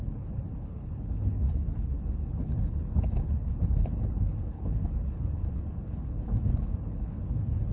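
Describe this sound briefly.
Steady low rumble of a car driving at road speed, heard from inside the car: tyre and road noise with the engine underneath.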